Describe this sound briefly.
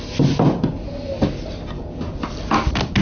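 Hands slapping, pressing and folding a large mass of bread dough in a floured wooden kneading trough, giving irregular soft slaps and sharper knocks against the trough.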